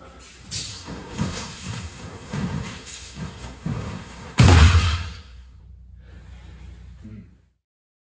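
Judoka shuffling and gripping on tatami mats, with short soft thuds and judogi rustling, then about four and a half seconds in one heavy thud as the thrown partner lands a breakfall from a seoi nage shoulder throw.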